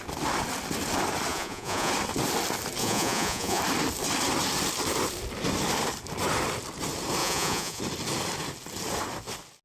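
Footsteps through dry grass and undergrowth at a walking pace, one scuffing step after another. The sound drops out abruptly near the end.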